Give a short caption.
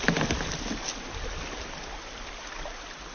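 Fast river current rushing around a kayak's plastic hull, with wind buffeting the microphone.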